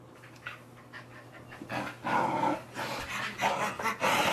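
Two blue heeler–mini American Eskimo mix dogs, a puppy and an older dog, play-fighting, with panting and growl-like noises that turn loud and rough about two seconds in.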